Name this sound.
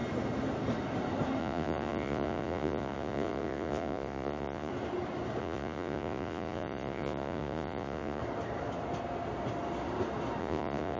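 passenger train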